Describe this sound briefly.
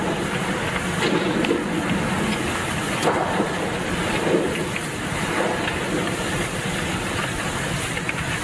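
Hurricane wind and driving rain: a loud, steady rushing hiss with small surges.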